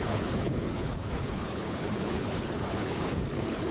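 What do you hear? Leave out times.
Storm wind buffeting the microphone over heavy seas breaking, a dense steady rush with no pauses.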